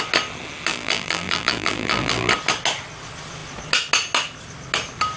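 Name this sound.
egg shell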